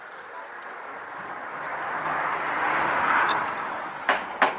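A rushing noise that swells to a peak about three seconds in and then fades, followed by three sharp clicks near the end.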